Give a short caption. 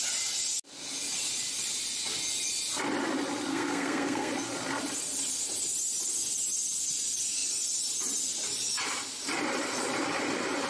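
QTJ4-25D automatic concrete block making machine and its feed conveyor running.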